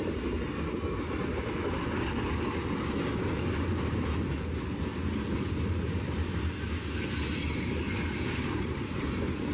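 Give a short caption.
CSX freight train rolling past, its wheels rumbling and clacking steadily over the rails.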